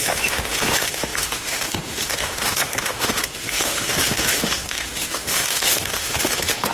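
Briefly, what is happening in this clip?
Dense, irregular crinkling and crackling of plastic wrapping and cardboard as a crowd of macaques snatch bagged buns and bread rolls from the pile, with scuffling of hands and feet.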